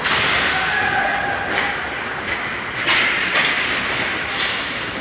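Ice hockey play on a rink: several sharp knocks of sticks and puck, with one against the boards, and skates scraping the ice, over a steady arena hum.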